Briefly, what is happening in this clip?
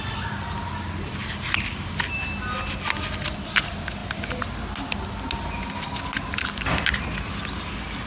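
Hard plastic toy backhoe parts clicking and tapping as they are handled and pulled apart: about ten sharp, scattered clicks over a low background rumble.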